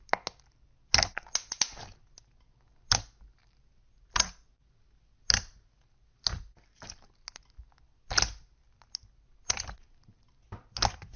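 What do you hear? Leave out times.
Thick white slime being poked, pressed and folded by fingers, giving sharp wet pops and crackles as pockets of air in it burst.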